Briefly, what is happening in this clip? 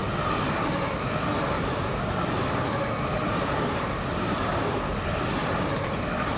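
ICE high-speed train passing close at speed.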